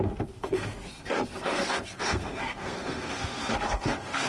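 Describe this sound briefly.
Flexible plastic strip scraping and rubbing behind a shower-cubicle wall panel as it is worked along to free the panel from its adhesive. It comes in irregular strokes.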